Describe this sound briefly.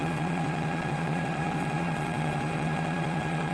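International Harvester 3588 2+2 tractor's six-cylinder diesel engine running steadily, heard from inside the cab while it pulls a tillage disc.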